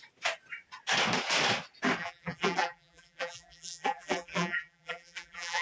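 Shelf panels and parts of a flat-pack shoe rack being handled and set down, giving irregular knocks, clatters and scrapes.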